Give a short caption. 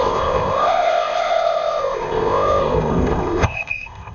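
Racing quadcopter's brushless motors (AOKFly 2300kv) and three-blade props whining, the pitch rising and falling with throttle through fast passes.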